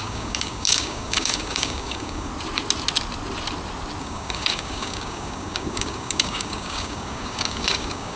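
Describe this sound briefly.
Wood campfire crackling: irregular sharp pops and snaps over a low background.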